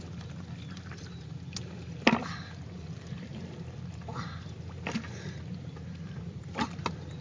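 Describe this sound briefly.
Water splashing and dripping in short separate bursts.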